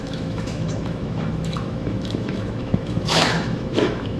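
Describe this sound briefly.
Close-miked eating: wet chewing and mouth clicks.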